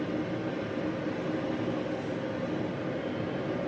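Handheld dog-grooming dryer blowing steadily on a puppy's coat: a constant rush of air over a steady motor hum.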